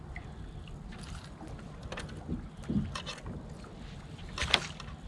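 Wind on the microphone and a low rumble from a boat sitting on open water, with a few short clicks and knocks as a just-caught fish is lifted aboard by hand; the sharpest knock comes near the end.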